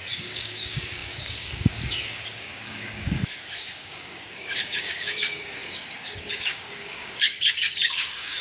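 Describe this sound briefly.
Small songbirds singing.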